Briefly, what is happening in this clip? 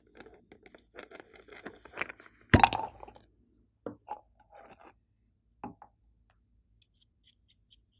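Small plastic containers being handled and opened.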